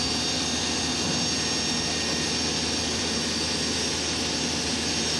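A backhoe's diesel engine running steadily.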